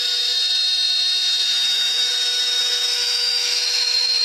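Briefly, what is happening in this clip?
CNC router spindle with an end mill cutting through a plate: a steady high whine over the noise of the cut, running evenly throughout.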